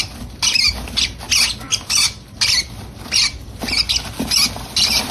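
Unweaned parrot chicks squeaking: short, high-pitched cheeps about two or three a second, the food-begging calls of chicks being hand-fed formula from a spoon.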